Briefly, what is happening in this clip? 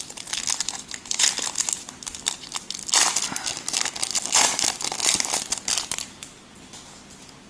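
A foil Select Soccer trading-card pack being torn open by hand, its wrapper crinkling.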